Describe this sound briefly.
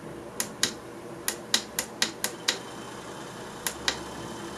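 Sharp clicks of the tactile push buttons on a small motor-controller board, mostly in pairs.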